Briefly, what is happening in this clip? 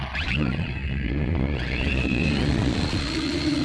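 Four brushless motors and propellers of a 12S X-Class quadcopter whining as heard from its onboard camera, the pitch stepping up and down with the throttle.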